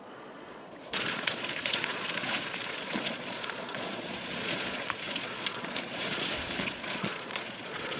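Footsteps crunching down loose scree, a dense clatter of small stones shifting and clicking under boots, starting suddenly about a second in.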